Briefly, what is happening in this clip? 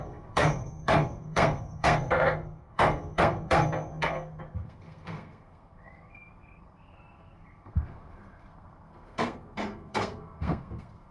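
Hand hammer striking a white-hot forge-welded billet of farrier's rasp, high-carbon wagon-tire steel and wrought iron on the anvil.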